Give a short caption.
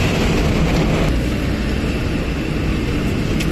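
Wind buffeting the microphone.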